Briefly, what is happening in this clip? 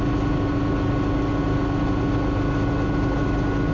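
Cockpit noise of a Schweizer 300 (Hughes 269) piston helicopter in steady flight in the traffic pattern, picked up on the pilot's audio: the engine and rotors make an even drone with a few constant whining tones over it.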